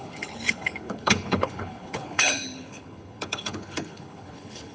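Steel pry bar clanking and clinking against a car's front suspension as it levers the lower control arm to seat its ball joint. The clanks are irregular, and the loudest one comes about halfway through and rings briefly.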